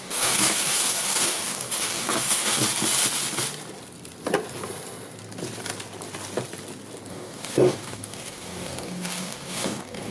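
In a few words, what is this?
plastic wrap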